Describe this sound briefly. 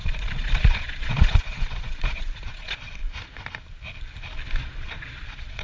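Trek Slash full-suspension mountain bike descending a gravel trail at speed: a steady rumble of tyres over gravel and wind buffeting the microphone, with frequent clicks and rattles from the bike over the rough surface.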